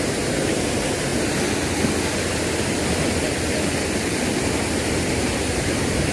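Wind buffeting the microphone outdoors: a steady rushing hiss with an uneven rumble underneath.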